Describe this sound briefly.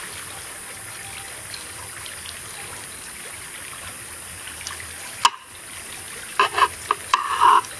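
A stream trickling steadily.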